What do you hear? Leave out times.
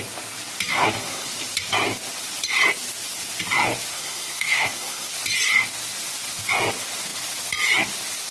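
Chopped onion, eggplant, bell pepper and garlic sizzling as they fry in hot oil in a kazan.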